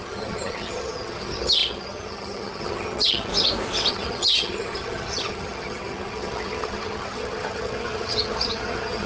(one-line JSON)
{"title": "Hesket Newmarket - Bees in June", "date": "2022-06-16 07:32:00", "description": "Recorder placed in garden tree in amongst bees. Birds in the background.", "latitude": "54.74", "longitude": "-3.02", "altitude": "170", "timezone": "Europe/London"}